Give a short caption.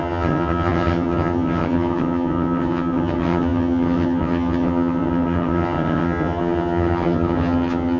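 Autocross race car engine heard from inside the cockpit, running hard on a dirt track, its revs climbing and dropping repeatedly through gear changes and lifts, over the steady rumble of the car on the loose surface.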